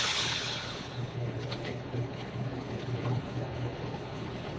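Vacuum sealer cycling on a pack of chicken: a sudden hiss that fades away over about two seconds, over a steady low hum of its pump.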